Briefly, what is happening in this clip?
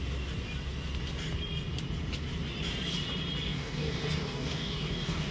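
Steady low rumble of road traffic.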